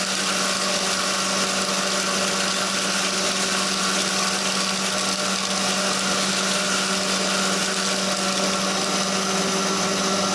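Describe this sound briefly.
3 HP double-chamber electric grinding mill (flour and spice pulverizer) running under load as it grinds dry grain fed into its hopper: a steady whirring hum that holds one pitch.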